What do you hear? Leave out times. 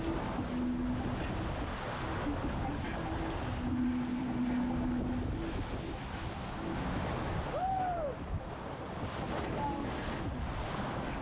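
Wind buffeting the microphone over the rush and splash of water along a sailboat's hull as it sails fast.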